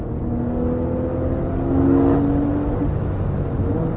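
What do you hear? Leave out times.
Porsche 911 GT3 flat-six engine at full speed, heard from on board under heavy wind and road noise.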